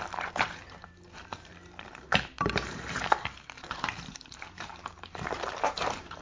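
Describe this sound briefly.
Clear glitter slime packed with foam beads being squeezed and kneaded by hand in a glass dish: irregular wet squelches, pops and crackles as air pockets burst and the beads crunch.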